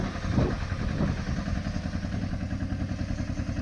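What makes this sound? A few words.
tractor engine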